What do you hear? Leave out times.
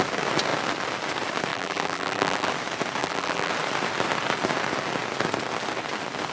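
Steady heavy rain coming down, a dense even hiss with the tap of single drops here and there.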